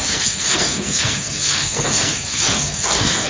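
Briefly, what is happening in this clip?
320-grit sandpaper on a hand sanding block lightly rubbing over cured glazing putty on a fiberglass panel: a soft rasping hiss in even, quick back-and-forth strokes.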